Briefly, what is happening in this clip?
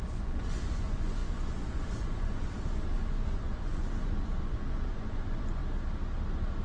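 Car cabin noise while driving through town: a steady low engine and road rumble, with a few brief clicks and knocks.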